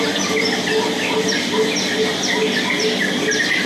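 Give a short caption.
Many birds chirping and calling at dawn, with a steady high insect drone under them.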